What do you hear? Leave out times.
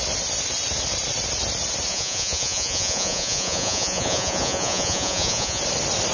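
Pneumatic drywall texture hopper gun spraying mud onto a wall: a loud, steady hiss of compressed air.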